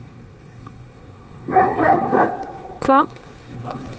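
A dog barking: a run of short pitched, wavering calls just before the two-second mark, one loud sharp bark a little after three seconds in, and a weaker one near the end.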